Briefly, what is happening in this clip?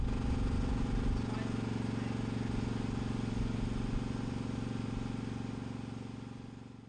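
An engine running steadily at a constant pitch.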